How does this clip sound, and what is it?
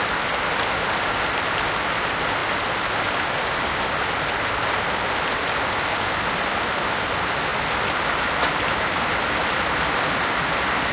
Moderate tropical rain pouring on a house garden. Recorded in Reunion Island on January 2022.
Recorded with : Zoom H1 stereo mic (1st gen)